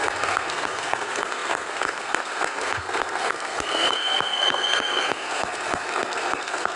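Applause, led by one person clapping steadily and close by at about three to four claps a second, over fainter clapping from the crowd.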